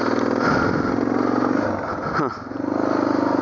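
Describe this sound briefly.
Suzuki DR650's single-cylinder four-stroke engine running under load as the motorcycle climbs a rocky trail.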